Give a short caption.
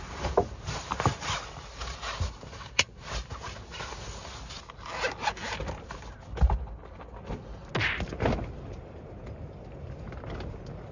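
Bedding and fabric rustling and scraping as they are folded and packed by hand, in irregular bursts.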